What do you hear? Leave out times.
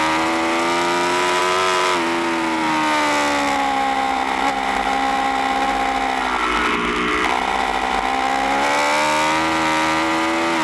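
A 2016 Aprilia Tuono V4 1100 Factory's 1077 cc V4 engine, breathing through a baffled Austin Racing GP1R end can, pulling hard at track speed. Its note climbs and falls as the bike accelerates and slows for bends.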